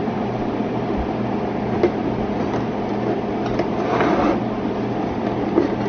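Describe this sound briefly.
Hard clear plastic parts of a pet water fountain clicking and knocking as they are lifted out and set down.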